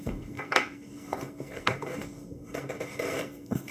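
Light, scattered taps and clacks of wooden puzzle pieces knocking against a wooden peg-puzzle board and table top, several separate knocks spread through the moment.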